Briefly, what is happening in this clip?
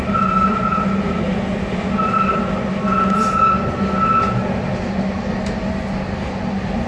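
Docklands Light Railway train running, heard from on board: a steady low hum over the rumble of wheels on track.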